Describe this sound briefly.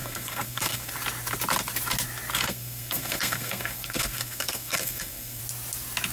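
Colored pencils clicking and rattling against each other and a metal tin as a hand sorts through them: a run of irregular light clicks.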